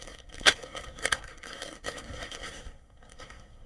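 Clear plastic poly bag crinkling and crackling as it is pulled open by hand, with a sharp crackle about three quarters of half a second in, then softer rustling toward the end.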